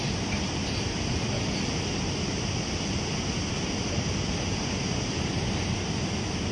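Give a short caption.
Volcanic lahar, a fast flood of muddy water carrying sand and stones, rushing past in a steady, unbroken roar of water noise.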